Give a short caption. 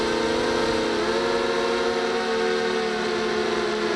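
Six brushless motors and propellers of a small 250 mm Y6 multirotor whining in flight, the pitch sliding up and down as the throttle changes.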